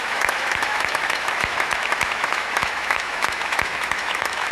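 Audience applauding, a dense patter of many hands with a few louder single claps standing out.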